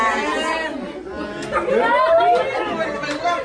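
Several children's voices chattering and calling out over one another, high-pitched and overlapping, dipping briefly about halfway through before rising again.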